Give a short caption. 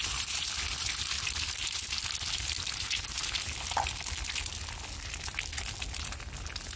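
An egg frying in a hot pan over a small wood-fired stove.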